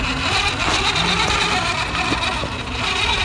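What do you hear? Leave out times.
Electric motor and gear train of a radio-controlled scale rock crawler whining as it crawls up rock, the pitch rising and falling with the throttle.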